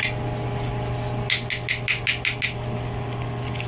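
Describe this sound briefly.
Small hard plastic pieces of a toy makeup-brush set clicking and tapping as they are handled.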